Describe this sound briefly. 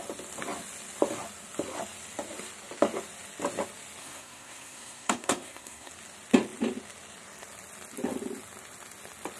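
Wooden spatula stirring and scraping egg bhurji in a frying pan: many irregular scrapes and knocks against the pan over a steady sizzle of frying, with a few sharper knocks standing out.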